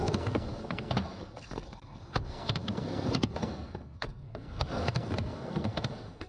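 Skateboard wheels rolling on a half-pipe ramp, a steady loud rumble, with repeated sharp clacks as the board's trucks and tail strike the lip of the ramp.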